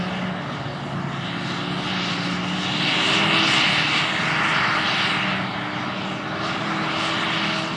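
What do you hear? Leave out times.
A Claas Jaguar 870 self-propelled forage harvester and the tractor hauling its trailer alongside, working a field of grass silage: a steady diesel engine drone under a rushing hiss that swells and eases several times.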